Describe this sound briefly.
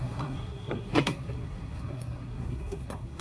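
Scattered clicks and knocks of a screwdriver and hands working the plastic casing of an induction cooktop as its base cover is screwed back on.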